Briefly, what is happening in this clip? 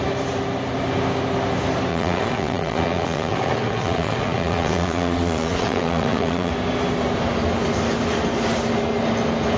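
Mercedes-Benz O345 Türk city bus under way, its diesel engine running over steady road and body rumble.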